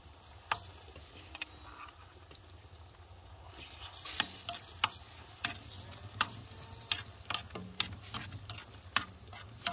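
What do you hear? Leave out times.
Metal spoon stirring chopped cabbage and tomato paste frying in a metal pan, clinking against the pan again and again over a low sizzle.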